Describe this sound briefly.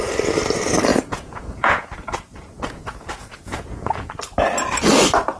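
Close-up eating sounds: several slurps of ramyeon broth from a spoon and chewing, with short clicks of the spoon and chopsticks against the bowl.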